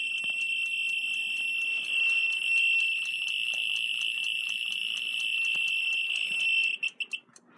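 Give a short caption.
Geiger counter's speaker giving a near-continuous, high-pitched buzz of clicks, the sign of a very high count rate from a piece of uranium-bearing pitchblende ore held at the probe.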